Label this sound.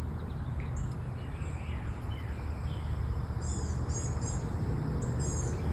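birds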